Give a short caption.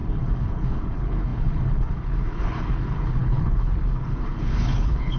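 Steady low road and engine rumble heard inside the cabin of a moving car.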